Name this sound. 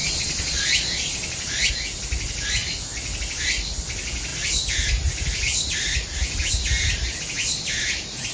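insects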